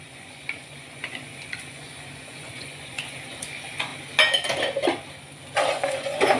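Spice paste sizzling in an aluminium kadai, with a few light clicks. About four and a half seconds in, a splash of water is poured into the hot pan and a slotted steel spoon scrapes and stirs the masala against the metal.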